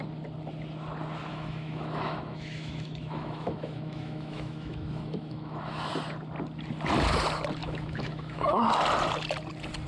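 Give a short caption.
Water splashing and knocks against a plastic fishing kayak as a hooked flathead is fought at the side and landed on the deck: scattered short splashes and bumps.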